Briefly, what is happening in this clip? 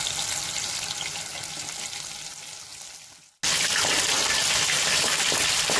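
Fish pieces frying in hot mustard oil: a steady sizzle with scattered pops.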